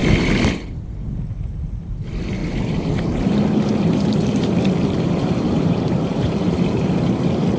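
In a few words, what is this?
water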